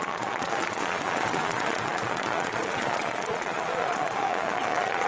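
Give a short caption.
Large arena crowd applauding and cheering, with individual spectators shouting, after a point has been won in a table tennis match.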